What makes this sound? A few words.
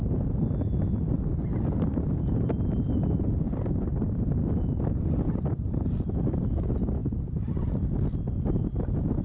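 wind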